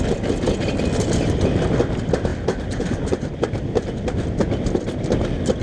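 Toboggan sled running down a steel summer-toboggan trough: a steady rumble with many irregular rattles and clicks as it rolls along the track.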